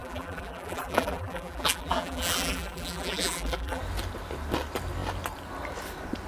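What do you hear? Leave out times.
Close-up eating sounds of a person biting and chewing fried chicken wings: crisp crackles and crunches as the coating breaks.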